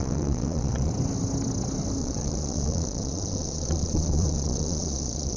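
Crickets chirping steadily in an unbroken high band, over a low rumble that slowly fades, with a few faint clicks.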